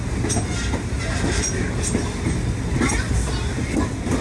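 Train rolling along the track: a steady low rumble, with sharp clicks of the wheels over rail joints, the loudest about three and four seconds in.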